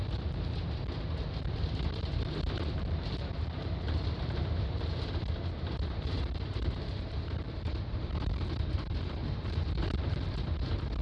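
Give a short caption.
Cabin noise inside a Scania K310iB city bus under way: a steady low rumble from its rear-mounted 9.3-litre DC09 diesel engine mixed with road noise.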